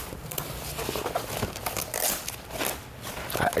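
A drywall sander's carry bag being handled as its pockets are opened and checked: faint rustling with a few short crinkly scrapes.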